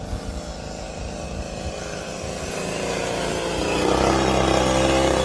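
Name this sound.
model airplane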